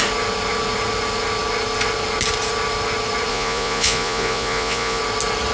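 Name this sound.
plastic frame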